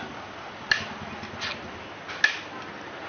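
A metal serving scoop clinking against the rim of a large metal biryani pot as rice is scooped out. Three sharp clinks, about a second and a half apart, with lighter taps between them.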